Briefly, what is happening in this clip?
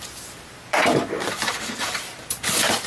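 Cardboard doll box being handled.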